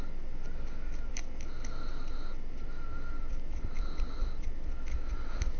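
Stiff dry brush stroked back and forth over a small plastic miniature: a regular run of about seven short scraping strokes, each around half a second long, with light clicks of the brush and model between them.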